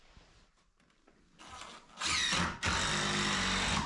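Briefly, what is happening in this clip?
Scattered knocks and taps of work inside a wooden shed.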